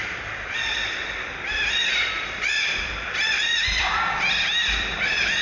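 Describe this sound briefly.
Many short, high calls from several animals overlapping, each rising and falling in pitch.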